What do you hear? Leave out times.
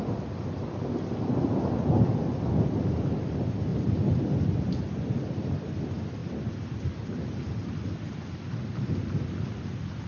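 Steady rain.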